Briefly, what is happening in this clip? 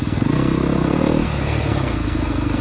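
Enduro dirt bike's engine being ridden on a rough trail, its revs rising and falling as the throttle is worked, with occasional knocks.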